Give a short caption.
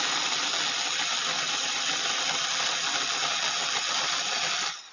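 Cordless battery-powered mini chainsaw cutting through a thin tree trunk and branch. It runs in bursts: a short one.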